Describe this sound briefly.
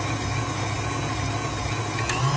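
KitchenAid Artisan stand mixer motor running steadily, beating batter in its steel bowl as an egg is added.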